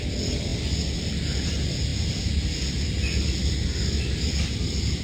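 Steady outdoor background noise: a low rumble under a faint high hiss, with no distinct sound from the peeling itself.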